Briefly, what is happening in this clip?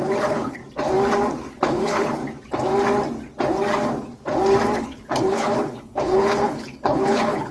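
GE GTW465ASN1WW top-load washer agitating towels in sudsy water.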